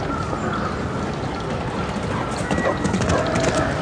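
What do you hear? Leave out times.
Spotted hyena's footfalls as it runs past close by.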